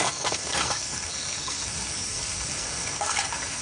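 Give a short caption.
A stream running steadily, with a few light metallic clinks and knocks as a metal military mess tin is opened and its inner tray lifted out.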